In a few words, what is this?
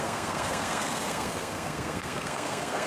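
wind and waves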